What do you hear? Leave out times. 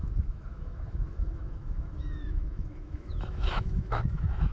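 Canada geese honking: many short, scattered calls throughout, over a steady low rumble.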